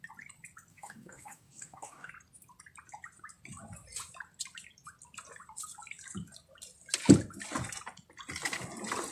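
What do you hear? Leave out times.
Seawater dripping and splashing off collapsible net traps as they are hauled up out of the sea into a small wooden boat, with irregular knocks and rustles of the wet traps being handled and stacked.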